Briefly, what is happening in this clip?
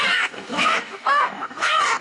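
Hyenas and a lion calling during a fight: about six loud calls in quick succession, each rising and falling in pitch.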